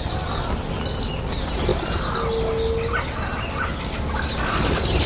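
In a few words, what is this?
bird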